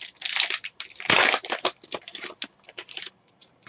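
A trading-card pack wrapper being torn open and crinkled by hand. It makes a run of crackly rustles, with the loudest tear about a second in, followed by fainter rustling.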